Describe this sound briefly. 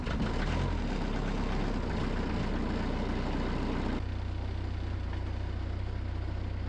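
Bobcat skid-steer loader's diesel engine starting cold on winter diesel.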